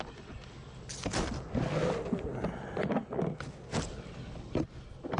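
Irregular clicks and knocks of a red plastic Milwaukee wet/dry vacuum's case and lid being handled and opened, with rustling between them, the vacuum's motor no longer running.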